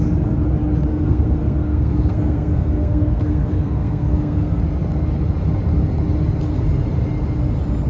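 Steady low mechanical rumble with a constant hum, like an engine running, and a few faint clicks.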